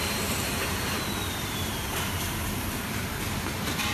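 Stainless-steel bowl cutter running empty, a steady machine noise with a faint high whine that drifts slightly lower over the first couple of seconds.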